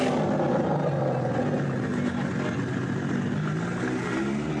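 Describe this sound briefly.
Sports car engines revving as the cars pull away, their pitch rising and falling with the throttle.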